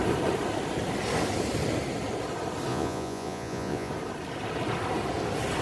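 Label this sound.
ocean waves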